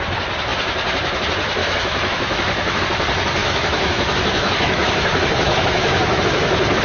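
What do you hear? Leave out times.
A train's last coach rolls away, fading.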